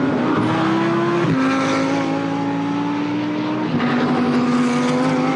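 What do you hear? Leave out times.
Audi R8 LMS GT4's 5.2-litre V10 racing engine at full throttle on track.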